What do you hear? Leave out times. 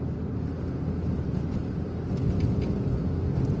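Car driving, heard from inside the cabin: a steady low rumble of engine and tyres on the road, with a few faint clicks.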